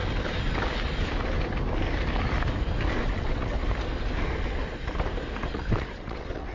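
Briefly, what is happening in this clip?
Wind rushing over the camera microphone and tyres rolling over a dirt trail as a downhill mountain bike descends, with scattered knocks and rattles from the bike over bumps.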